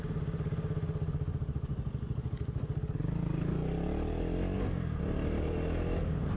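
KTM single-cylinder motorcycle engine heard from the rider's seat, running at low revs with a fast pulsing beat at slow road speed. About halfway through it picks up, the pitch rising as it accelerates, then it settles into a steady cruise.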